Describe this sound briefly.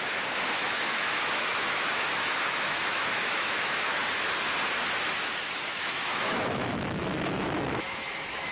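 F/A-18 Super Hornet jet engines running at close range on a carrier flight deck.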